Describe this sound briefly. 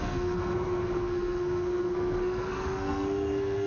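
1000cc sportbike engine running hard on track.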